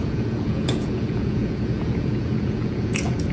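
A person chewing a mouthful of raw ground beef, with soft wet squishing and a few faint clicks.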